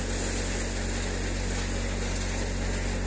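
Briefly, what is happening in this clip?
A tractor-powered four-fan maize thresher running steadily: the tractor engine and the machine's drum and fans make one loud, continuous mechanical noise.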